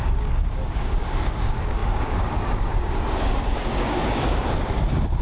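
Car-transporter truck driving past on a road: steady engine and tyre noise with a heavy low rumble.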